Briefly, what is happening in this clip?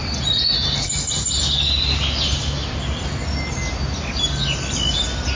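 Small birds chirping and singing.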